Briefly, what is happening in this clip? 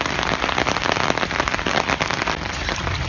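Steady rain falling, a dense patter of drops on wet ground and puddles.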